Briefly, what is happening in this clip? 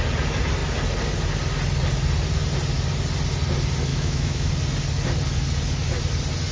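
Idling diesel semi-truck engines, a steady low drone.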